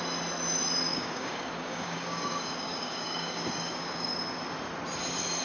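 Wheels of a Taiwan Railways DRC1000-series diesel railcar squealing as it creeps through curved track and points: several high, steady squeal tones that shift and change pitch mix a couple of times, over the low, steady running of the railcar's diesel engine.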